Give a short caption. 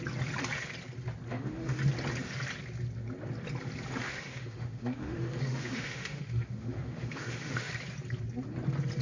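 2012 LG top-load washer agitating a large load in the wash phase.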